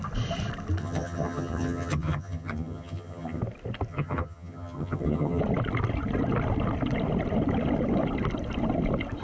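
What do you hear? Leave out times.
Underwater scuba breathing through a regulator: long surges of exhaled bubbles.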